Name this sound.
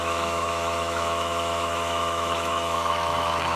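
sprayer pump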